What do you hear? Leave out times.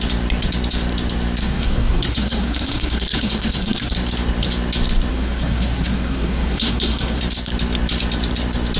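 Computer keyboard typing: faint, irregular keystroke clicks in quick runs with short pauses, over a low steady hum.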